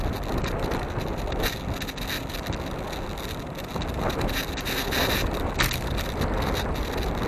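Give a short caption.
Wind rushing over the microphone of a camera on a moving vehicle, mixed with tyre and road rumble: a steady noise with no clear engine note, broken by a few sharp ticks.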